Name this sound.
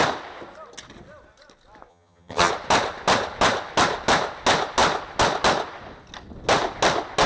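pistol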